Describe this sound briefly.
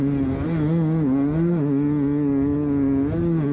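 Dirt bike engine running under constantly changing throttle, its note wavering up and down as the rider works along a steep trail.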